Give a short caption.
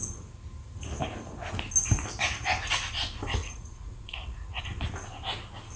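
A small dog panting faintly in quick, irregular breaths while it plays, nibbling and mouthing at a bare foot.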